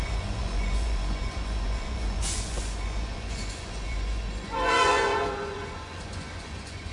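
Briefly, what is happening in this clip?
Diesel-hauled freight train rolling past.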